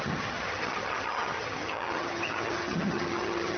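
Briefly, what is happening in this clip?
Steady rain on a barn roof, with occasional sharp knocks.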